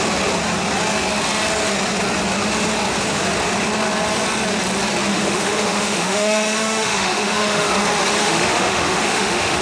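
Several chainsaws revving, their engine pitch rising and falling in overlapping swells over a steady drone.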